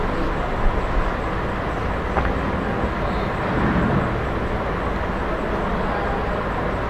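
Steady outdoor background noise with a low rumble, and one faint click about two and a half seconds in.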